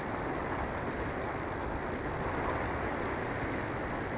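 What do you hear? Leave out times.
Steady rush of air over a Bixler II Sport foam RC glider and its onboard camera's microphone, gliding with the electric motor off while it circles in a thermal.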